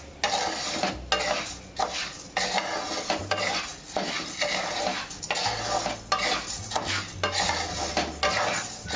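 Wooden spatula stirring dry sabudana pearls and samo rice in a nonstick kadhai as they dry-roast, the grains rattling and scraping against the pan in repeated strokes, about two a second.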